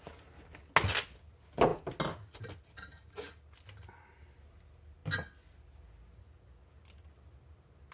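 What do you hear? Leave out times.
Hand tools and metal and plastic RC truck parts being handled on a workbench during disassembly: irregular clicks, taps and clatters.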